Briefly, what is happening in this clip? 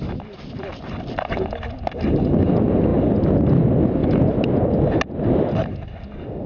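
Wind buffeting the camera microphone during a tandem paraglider's running launch, with irregular knocks and clicks from footfalls and the harness and straps.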